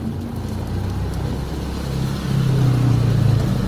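Motorbike engine approaching along a wet road, its hum getting louder from about halfway through, over the steady hiss of heavy rain.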